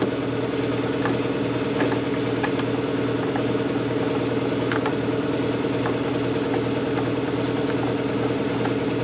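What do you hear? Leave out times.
A machine running with a steady, unchanging hum, with occasional light clicks and taps over it.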